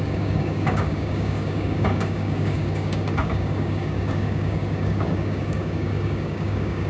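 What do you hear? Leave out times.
Indesit IDC8T3 condenser tumble dryer running: a steady hum from the motor and turning drum, with irregular light clicks and knocks scattered through it.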